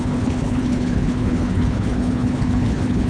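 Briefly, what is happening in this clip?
Water trickling down a stacked-stone water-wall fountain, a steady running-water sound with a steady low hum underneath.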